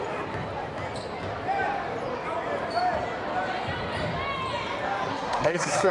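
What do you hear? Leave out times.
Basketball bouncing on a hardwood gym floor as a free-throw shooter dribbles before his shot, over the steady chatter of a crowd of spectators in the hall.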